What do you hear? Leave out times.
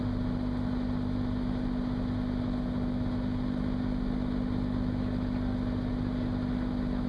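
Cirrus SR22's 310-horsepower six-cylinder engine and propeller running steadily in flight at a constant pitch, heard from inside the cockpit.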